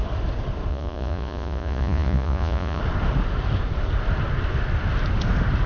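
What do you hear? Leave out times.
Wind buffeting the microphone on a moving bicycle.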